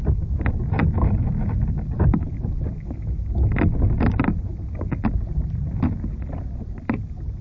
stump tree, Vyzuonos, Lithuania
dead tree listening with contact mics